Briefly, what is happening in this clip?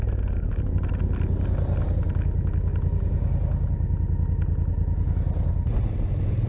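Honda Africa Twin's parallel-twin engine running at road speed, with wind noise.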